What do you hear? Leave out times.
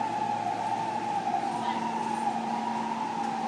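Emergency vehicle siren wailing.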